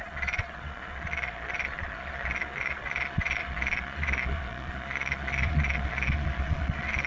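Frogs calling in a rice paddy: short repeated croaks, two or three half a second in runs with brief gaps. Underneath is a low rumble with occasional thumps and a faint steady hum.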